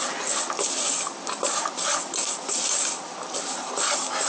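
Ground pork with potato starch and flour being stirred in a stainless steel bowl with a wooden utensil: soft, repeated scraping strokes a couple of times a second, with light clicks against the bowl.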